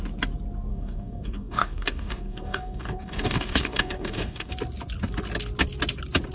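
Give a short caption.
Roasted in-shell peanuts being cracked open by hand: a run of small, irregular shell cracks and crackles.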